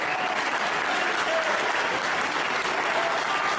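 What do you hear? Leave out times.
Audience applauding, a dense steady clapping with a few voices calling out over it.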